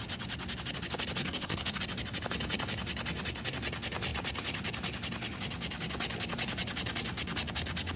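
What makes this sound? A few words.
knife scraping wood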